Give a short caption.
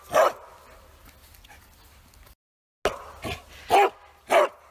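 Bearded collie barking loudly.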